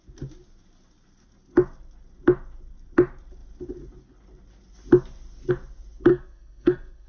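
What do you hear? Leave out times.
Kitchen knife cutting up an avocado on a wooden cutting board.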